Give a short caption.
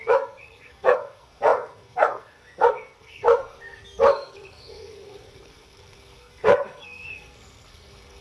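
A dog barking.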